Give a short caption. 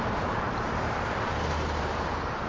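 Street traffic.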